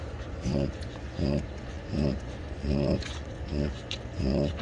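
Noisy breathing of a nursing French bulldog mother through her short nose, at an even pace of about one breath every three-quarters of a second, six breaths in all.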